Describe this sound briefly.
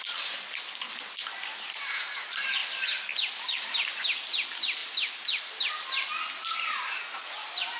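Birds chirping in quick series of short, high calls, with the close-up sounds of eating underneath: chewing and sharp mouth clicks, and fingers mixing rice on a metal plate.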